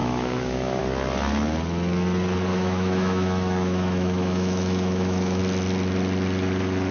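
Light single-engine piston airplane's engine and propeller running at high power as it accelerates along a gravel bar. The note climbs about a second in as the revs come up, holds steady as the plane comes closer, and drops in pitch near the end as it passes close by.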